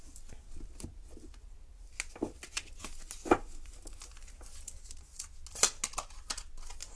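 A deck of tarot cards being shuffled by hand: cards slapping and sliding against each other in irregular soft clicks, a few louder ones about three and five and a half seconds in.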